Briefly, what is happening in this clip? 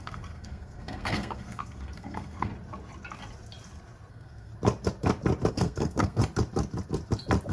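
Peeled potatoes being mixed with turmeric and salt by hand in a stainless steel colander, with soft scattered knocks and rubbing.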